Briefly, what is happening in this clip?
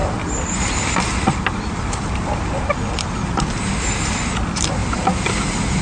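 Hens pecking mixed seed from a plastic tub.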